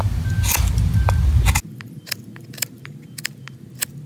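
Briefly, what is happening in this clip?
Knife blade carving a wooden fork blank.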